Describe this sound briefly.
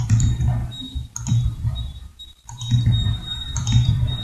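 Computer mouse and keyboard clicking in irregular runs while values are selected, copied and pasted.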